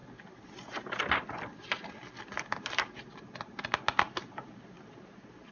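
Paper rustling and crinkling with irregular light clicks and taps as a printed booklet is handled and its pages opened; it stops about four and a half seconds in.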